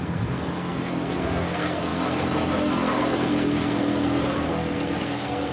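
A motor vehicle's engine passing, growing louder to a peak about midway and then fading.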